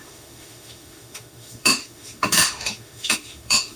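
A spoon stirring sliced pork in a ceramic bowl, mixing in the cornstarch marinade, with four or five short clinks against the bowl from about two seconds in.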